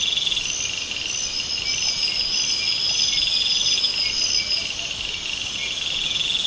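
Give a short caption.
Crickets chirping in a steady, repeating night chorus.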